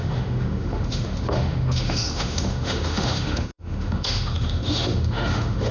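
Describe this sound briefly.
Close-miked eating by hand: fingers squishing and mixing rice into fish curry on a plate, with wet chewing and lip-smacking as small, quick clicks over a steady low hum.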